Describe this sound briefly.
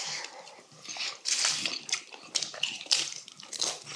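Slurping and open-mouthed chewing of braised corvina and bracken fern stew, with the odd clink of chopsticks and spoons against steel bowls. Irregular wet smacks and slurps come throughout.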